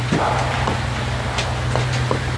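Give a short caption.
Pileated woodpecker pecking inside a tree cavity.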